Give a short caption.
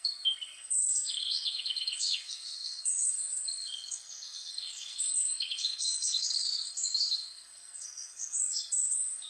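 Small songbirds chirping and singing in busy bursts of quick, high notes, with short pauses between bursts, over a faint, even hiss.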